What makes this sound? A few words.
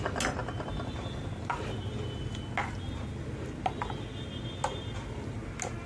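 spoon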